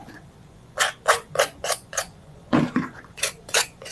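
Crisp deep-fried wheat-flour pastry shell of an egg chop crunching in short crackles, about three a second, as a knife cuts through it, with one louder knock past the middle. The crackle is the sign of a crust still crisp well after frying.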